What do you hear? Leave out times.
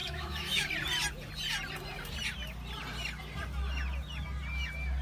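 A cage full of young black chickens calling, with many short high peeps and clucks overlapping without pause, over a steady low hum.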